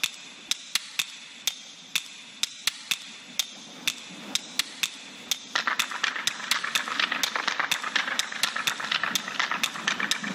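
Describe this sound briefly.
Irregular sharp clicks.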